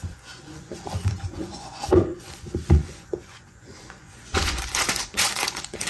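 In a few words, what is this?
plastic bag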